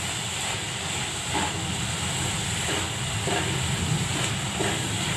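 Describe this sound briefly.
Grated coconut and jaggery syrup sizzling in a pan while a wooden spatula stirs and scrapes through it, over a steady hiss.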